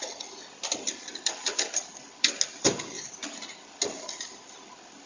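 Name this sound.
dog footsteps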